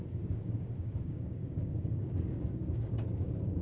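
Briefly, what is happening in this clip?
Cable car running.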